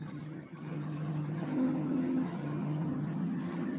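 A motor vehicle's engine going by, its sound swelling over about two seconds and fading away just after the end.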